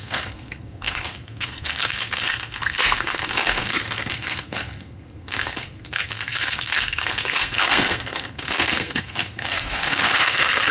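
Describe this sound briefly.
Trading-card pack wrappers from a box of 2021 Panini Contenders Baseball being torn open and crumpled by hand, in about six bursts of crinkling with short pauses between.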